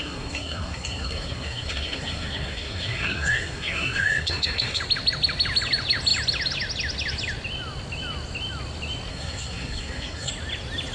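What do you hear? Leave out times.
Songbirds singing in the morning.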